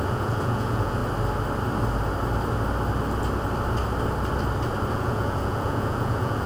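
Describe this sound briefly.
Steady low background hum and noise, with a faint click or two.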